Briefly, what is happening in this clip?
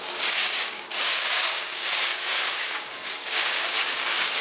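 Plastic bags and plastic sheeting crinkling and rustling in irregular bursts as raw pig offal is lifted out and spread out on the sheet.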